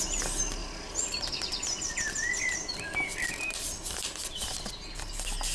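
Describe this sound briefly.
Small birds chirping and trilling again and again, with the crackle and scattered sharp clicks of origami paper being creased and folded by hand.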